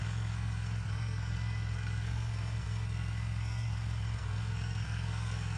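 Supercharged 3800 Series II (L67) 3.8 L V6 idling steadily. Its balance shaft is out of time, which the owners blame for the rattle and shaking in the engine.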